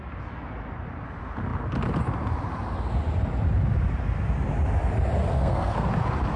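Road traffic passing close by: tyre and engine noise of a pickup truck and cars driving over the crossing, swelling from about one and a half seconds in and loudest near the end.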